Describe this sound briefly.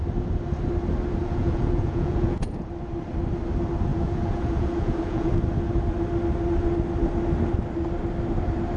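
Wind rumble on the microphone of a moving bicycle.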